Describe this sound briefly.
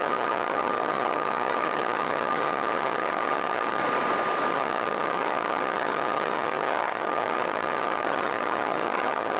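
Skywalker FPV plane's electric motor and propeller whining in flight, heard through heavy wind rush on the onboard camera's microphone.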